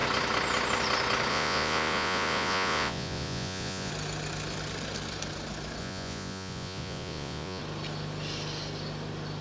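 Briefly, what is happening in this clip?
Engines idling, in three spliced stretches: a steady low hum.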